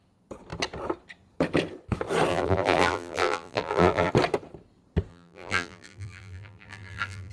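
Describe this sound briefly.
Toy ambulances being handled and picked out of a box, making irregular clicks, clinks and plastic rattles with short quiet gaps between them.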